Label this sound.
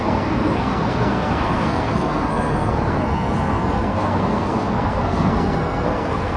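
traffic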